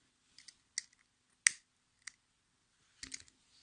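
Disposable gas lighter clicking: a handful of short, sharp clicks spread over a few seconds, the sharpest about one and a half seconds in, as it is struck to singe off a tatting thread end.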